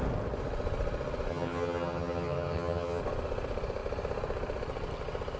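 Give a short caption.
BMW G310 GS single-cylinder motorcycle engine running at low revs with a steady, rapid pulse, heard from the rider's seat as the bike rolls slowly and idles.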